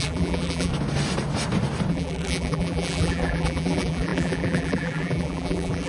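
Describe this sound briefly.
Seat cover being pulled over and smoothed onto a car seat by hand: faint rustling and rubbing, with a few sharp taps.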